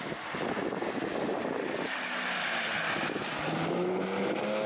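Mk4 Toyota Supra engine under power as the car slides on a wet skidpan, with the hiss of tyres through standing water; the revs climb over the last second or so.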